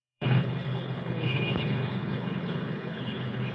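Outdoor urban background: a steady traffic rumble with faint, intermittent high tones. It starts abruptly about half a second in, and there is one sharp click about two seconds in.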